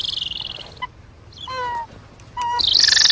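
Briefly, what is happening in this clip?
Golden eagle, restrained in the hand, calling: three long, harsh, rasping screams with short, clear yelps between them.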